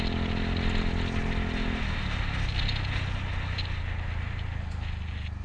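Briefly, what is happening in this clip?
Yamaha Cygnus scooter's engine running under way, with wind and road noise from riding along city streets.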